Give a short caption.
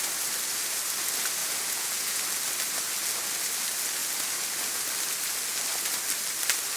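Soft rain falling steadily, an even hiss of rainfall with now and then a sharper tick of a single drop.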